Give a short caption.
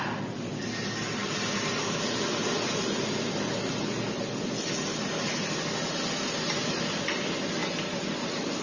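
Hot oil sizzling steadily as a batch of tilapia deep-fries in a frying pan.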